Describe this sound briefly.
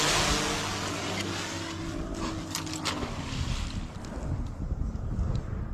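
Wind buffeting the microphone over open water from a fishing boat.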